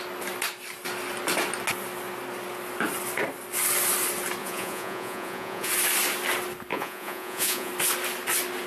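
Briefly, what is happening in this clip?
Clicks, knocks and rubbing of wooden pieces and spring clamps being handled.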